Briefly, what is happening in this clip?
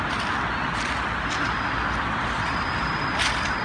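Steady rumble of distant city traffic.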